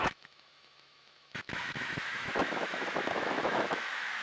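Aircraft radio in a light-plane headset: after a moment of near silence, the channel opens about one and a half seconds in on a steady hiss with crackle for about three seconds, then cuts off. It is a garbled, unreadable transmission from other traffic.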